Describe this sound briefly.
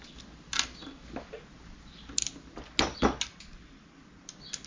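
A wrench tightening the float bowl screws on a carburetor to 50 inch-pounds: a run of sharp metallic clicks and clinks, irregularly spaced and sometimes in quick pairs.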